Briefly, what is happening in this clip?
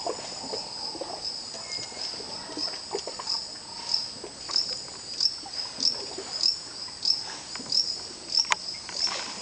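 Amazon rainforest ambience: a steady high-pitched insect chorus over the splash and drip of canoe paddles in the water, with birds calling.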